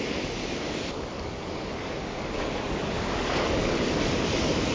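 Ocean surf breaking and washing up the shallows, with wind buffeting the microphone; the wash grows louder about three and a half seconds in.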